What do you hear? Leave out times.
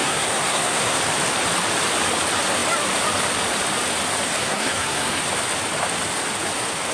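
Shallow stream running over rocks and small rapids: a steady rush of flowing water.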